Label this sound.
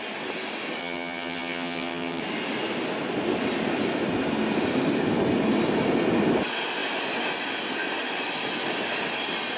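freight train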